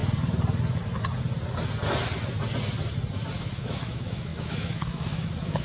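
Outdoor ambience: a steady high-pitched insect drone over a continuous low rumble, with a few faint clicks; the sound cuts out abruptly near the end.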